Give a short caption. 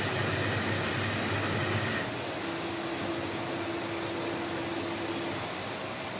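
Semi-automatic light-duty lathe running, its spinning chuck and tool turning a metal part.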